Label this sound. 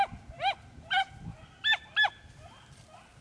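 dog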